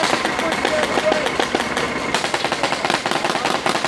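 Paintball markers firing rapid, overlapping shots, many a second, in a sustained exchange of fire.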